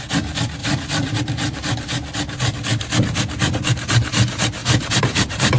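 Raw pumpkin being grated on a metal box grater: rapid, regular rasping strokes, several a second.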